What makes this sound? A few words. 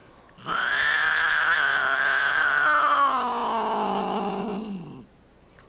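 cat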